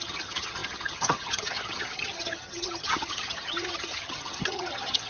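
Shallow stream water trickling and splashing as things are washed in a metal basin and water is poured from a small metal bowl, with a knock just over half a second in.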